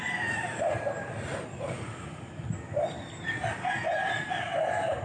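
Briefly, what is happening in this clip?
Domestic chickens clucking, with a rooster crowing: pitched calls that come in two clusters.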